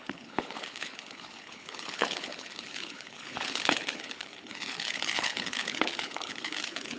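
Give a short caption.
Wind rushing over a phone microphone on a moving bicycle, with scattered firework pops and crackling throughout.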